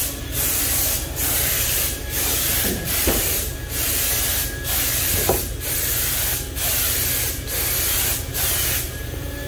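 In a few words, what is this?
spray gun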